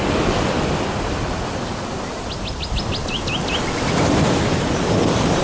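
Sea waves washing on a rocky shore with some wind, swelling a little past halfway. Near the middle a songbird gives a short phrase of about six quick high chirps ending in a few falling notes.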